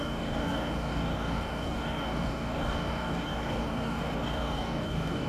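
Motorcycle engine running steadily at cruising speed, heard from the bike itself, with a thin steady high whine over the engine sound.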